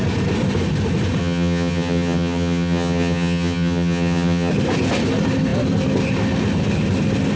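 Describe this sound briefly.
Passenger train coach running at speed, heard from its open window: a steady rumble of wheels on rails, with a few clacks over rail joints.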